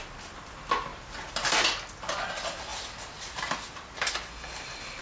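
Small cardboard box of a cheap bicycle speed computer being handled and opened: a handful of sharp, scattered clicks and taps from the box and packaging, the loudest a little over a second in.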